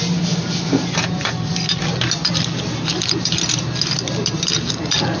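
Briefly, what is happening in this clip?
Dishes and cutlery clinking.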